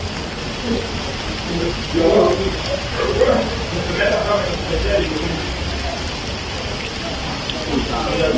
Descripción
Sonido Tónico: Lluvia, gente hablando
Señal sonora: Carros pasando y grito
Micrófono dinámico (Celular)
Altura 1.33 cm
Duración 3:13
Grabado por Luis Miguel Henao - Daniel Zuluaga Pérez
23 September 2021, ~16:00